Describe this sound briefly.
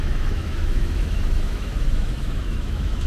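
Outdoor street ambience.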